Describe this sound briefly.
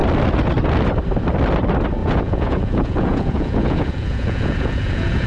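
KTM 890 Adventure R parallel-twin motorcycle riding fast on a gravel road, with engine, tyre and wind noise on the handlebar camera.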